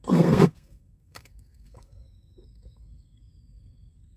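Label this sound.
mud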